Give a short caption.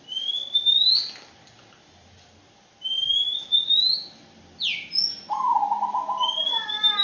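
Zebra dove (perkutut) singing.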